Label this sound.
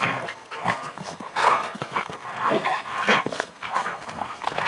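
dog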